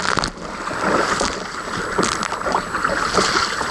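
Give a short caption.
Choppy sea washing over the bow and deck of a sea kayak, a steady rush of water broken by repeated sharp splashes and slaps as waves hit the hull.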